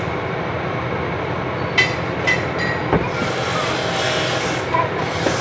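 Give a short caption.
Steady rushing background noise.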